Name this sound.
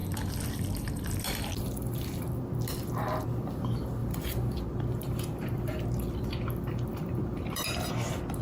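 cutlery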